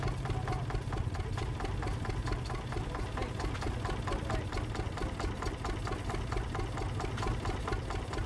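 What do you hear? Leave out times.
1938 Kramer K18 tractor's single-cylinder diesel engine running steadily, a quick, even beat of firing strokes.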